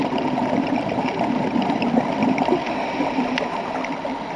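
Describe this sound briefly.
Underwater noise heard through a dive camera's housing.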